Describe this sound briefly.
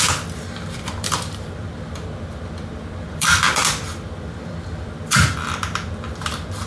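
Knife point stabbing and cracking through a raw lobster's hard shell onto a wooden chopping board: a handful of sharp knocks and cracks.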